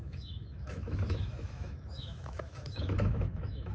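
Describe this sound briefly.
Propeller of a BA Swallow II being pulled through by hand with the engine switched off, priming it before a hand-swing start.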